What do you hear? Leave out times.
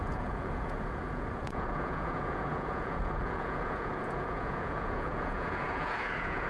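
Steady road and engine noise of a car driving, heard from inside the cabin.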